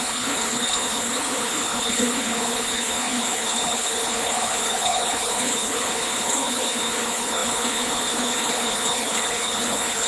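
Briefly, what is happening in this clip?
Small drone's propellers and motors giving a steady high buzz while it flies.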